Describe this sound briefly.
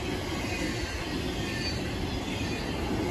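A long double-stack intermodal freight train passing at speed.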